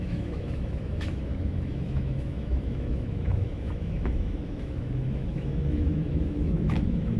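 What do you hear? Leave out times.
Steady low rumble of city road traffic, with a couple of faint clicks.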